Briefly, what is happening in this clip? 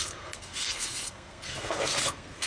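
Bare hands rubbing and pressing wet mud, smoothing and shaping a mud rim.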